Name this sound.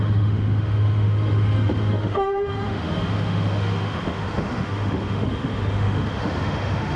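diesel train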